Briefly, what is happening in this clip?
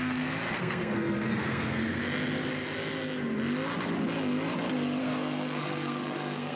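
Mega truck engines running hard under heavy throttle, the engine note rising and falling as the trucks race.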